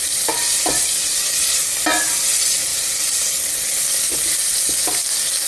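Chopped onion and prosciutto sizzling steadily in hot oil in a pot as they are stirred, with a few knocks of the utensil against the pot, the loudest about two seconds in.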